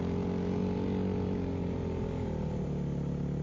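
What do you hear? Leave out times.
Yamaha WR450F snowbike's single-cylinder four-stroke engine running under load.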